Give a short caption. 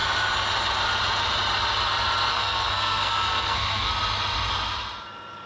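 Sound decoder in an Atlas Dash 8-40CW model diesel locomotive playing a diesel engine running steadily through the model's small speaker as it runs along the track.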